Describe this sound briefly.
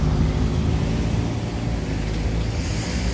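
A motor vehicle passing on the street.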